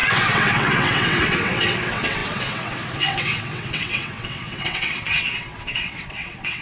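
A young girl's high, wavering call of about a second near the start, over a low steady hum that fades away over the next few seconds.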